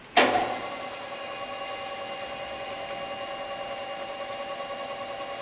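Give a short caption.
Metal-working lathe starting up: a few light clicks.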